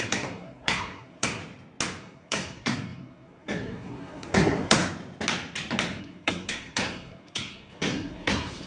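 Meat cleaver chopping sacrificial meat and bone into pieces: sharp single blows, about two a second, with a short pause near the middle.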